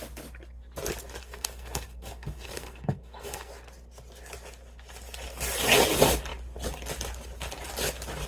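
Brown paper shipping bag rustling and crinkling as it is pulled open by hand: a continuous run of crackles, with the loudest burst a little past halfway.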